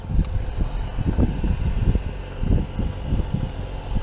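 Steady mechanical hum of a fishing boat's motor, with irregular low rumbling thumps over it.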